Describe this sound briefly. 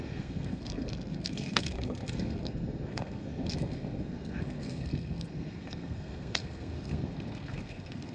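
Wind buffeting the microphone over water lapping at a kayak's hull, with scattered small clicks and splashes as a caught striped bass is held at the water's surface.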